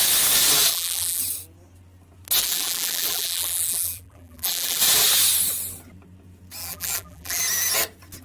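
Cordless drill boring pilot holes through a steel hinge's screw holes into plywood: three runs of about a second and a half each, then a few short bursts of the trigger near the end.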